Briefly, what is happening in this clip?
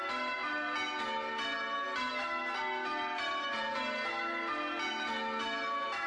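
Front six (lightest) church bells of a ring being rung full circle, struck in steady sequence with each row stepping down the scale, heard loud from inside the bell chamber.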